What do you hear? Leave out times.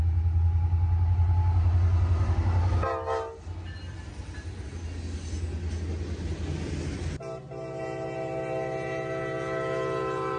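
Train air horn sounding a short toot.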